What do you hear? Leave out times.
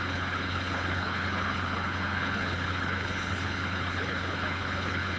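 Cessna 150's Continental O-200 four-cylinder engine and propeller in flight, a steady low drone mixed with rushing air noise as heard inside the small cabin.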